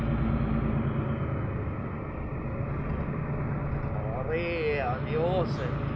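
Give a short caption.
City bus engine running, heard from inside the passenger cabin.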